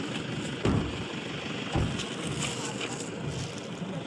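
A sharp thump about a second in and a softer one about a second later, over the steady hum of an idling car and low voices.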